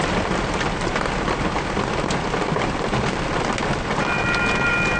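Pouring rain, with sharp taps of individual drops. About four seconds in, the grade crossing's warning bell starts as the signals activate: a steady chord of high tones.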